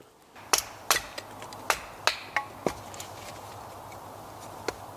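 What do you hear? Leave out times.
A blade chopping into wood on a chopping stump.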